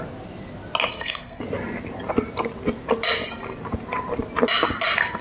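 Metal spoon clinking and scraping against a ceramic bowl of fried noodles, with soft wet eating sounds between. There are a few sharp clinks: one just over half a second in, a louder one about three seconds in, and two close together near the end.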